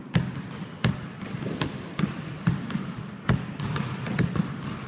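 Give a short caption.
A basketball dribbled on a hardwood gym floor.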